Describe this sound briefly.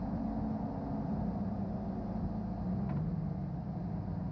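A 2015 Ram 1500 pickup driving, heard from under the truck near the rear axle and exhaust pipes: a steady exhaust drone with tyre and road noise, the engine note shifting slightly in pitch.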